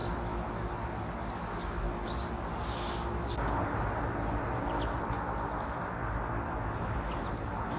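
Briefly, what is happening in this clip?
Small songbirds at a winter feeder giving many short, high chirps and calls, one after another, over a steady low background rumble.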